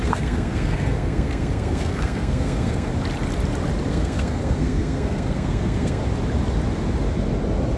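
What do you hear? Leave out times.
Steady low rushing noise of wind buffeting the phone's microphone, mixed with water lapping and sloshing close by.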